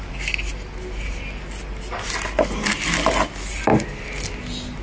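Tissue paper rustling and crinkling while a small plastic alarm-clock speaker is handled, with a few light clicks, then one sharp knock, the loudest sound, as the unit is set down on the desk.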